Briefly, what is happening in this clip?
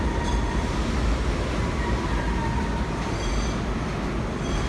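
R32 subway train pulling into the station on the express track: a loud, heavy rumble of wheels on rail.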